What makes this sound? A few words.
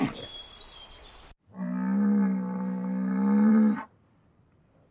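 camel; cow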